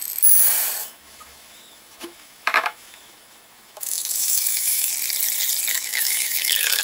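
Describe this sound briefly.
Dry rice poured into a glass bowl with a brief rattle, a light knock.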